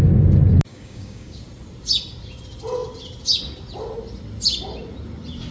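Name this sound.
car, birds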